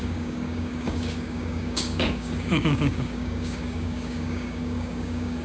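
Broom bristles brushing and scraping on a hardwood floor as a kitten bats and grabs at the broom head, with a few sharp knocks about two seconds in, over a steady low hum.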